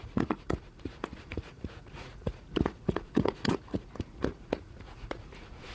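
A spoon beating cake batter in a bowl, with irregular sharp knocks against the bowl's side, a few each second.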